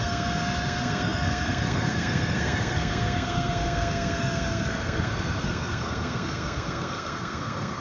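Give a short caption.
Sur-Ron electric dirt bike at about 60 mph: heavy wind rush over the microphone with a steady high electric-motor whine on top.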